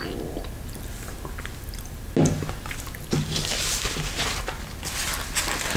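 Soft mouth sounds of eating a spoonful of yogurt, then a metal spoon set down on a paper plate with one sharp knock about two seconds in. After it comes the rustle of a paper napkin being handled and wiped across the mouth.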